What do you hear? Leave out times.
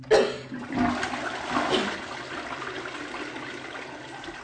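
Toilet flushing.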